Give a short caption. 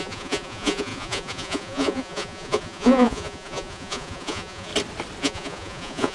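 Dry birch bark being torn, crumpled and worked by hand into fire tinder: irregular crackling and rustling clicks.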